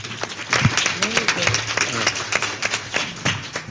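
Audience applauding, a dense patter of many hands clapping, which stops suddenly near the end.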